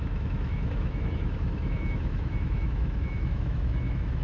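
Toyota forklift backing away, its reverse alarm giving short, evenly spaced high beeps over the steady low running of its engine.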